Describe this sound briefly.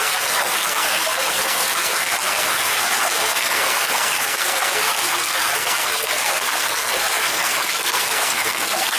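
A small brook splashing steadily over a low rock ledge into a shallow pool: an even, bright rush of water with fine trickling, constant throughout.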